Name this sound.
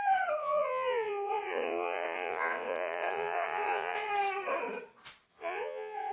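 dog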